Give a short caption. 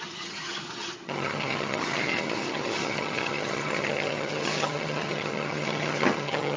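Commercial dough mixer running, its motor and gearing humming steadily as the dough hook works flour into dough.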